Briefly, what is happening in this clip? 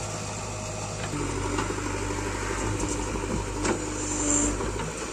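JCB 3DX backhoe loader's diesel engine running steadily while the backhoe digs, with a few short sharp knocks here and there.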